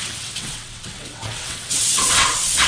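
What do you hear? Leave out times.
Airless paint spray gun spraying semi-gloss paint onto a door.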